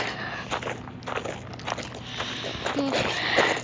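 Footsteps crunching on a gravel trail, irregular steps of someone walking, with a short voice sound about three seconds in.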